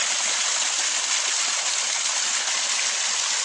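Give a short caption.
Small natural waterfall splashing over rocks into a shallow pool: a steady, even rush of falling water.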